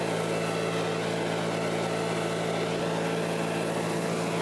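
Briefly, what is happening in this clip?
DCA ACF19 backpack leaf blower's 76 cc four-stroke engine running steadily at high revs, with the rush of air from its long blower tube.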